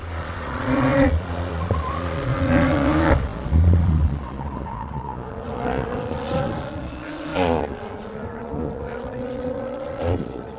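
Audi B9 RS4's twin-turbo V6 pulling hard up through the gears, its revs climbing steadily and dropping sharply at quick upshifts about three and a half, seven and a half and ten and a half seconds in. It grows fainter near the end as the car draws away.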